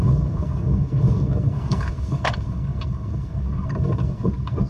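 Low, steady engine rumble of a slow-moving motor vehicle on a rough dirt road, with scattered faint clicks and rattles.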